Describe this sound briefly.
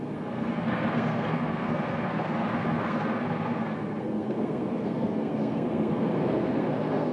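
Heavy diesel bus engine running steadily.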